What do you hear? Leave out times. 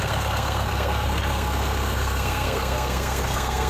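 Kubota DC70 combine harvester's diesel engine running steadily with a low, even hum.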